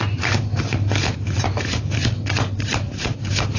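A deck of tarot cards shuffled by hand, cards slid from one hand to the other in a run of quick, irregular soft clicks.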